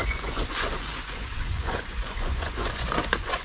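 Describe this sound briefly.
Soil rustling and scraping, with many small clicks and knocks of a hand trowel and plastic plant pots being handled and tipped.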